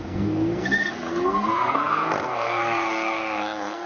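BMW X3's turbocharged straight-six engine revving hard through quick upshifts, the pitch climbing in steps for about two seconds, then holding high revs. Tyres squeal as the SUV is thrown around.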